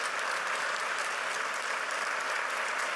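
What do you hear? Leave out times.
Audience applauding.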